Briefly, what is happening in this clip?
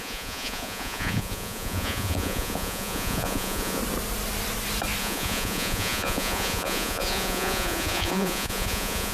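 A flying insect buzzing past close by.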